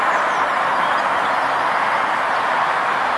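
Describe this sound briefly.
Steady outdoor background noise: an even hiss at a constant level, with no distinct events.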